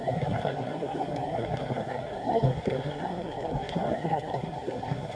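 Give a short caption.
Muffled underwater noise through a GoPro's waterproof housing: a scuba diver's regulator breathing.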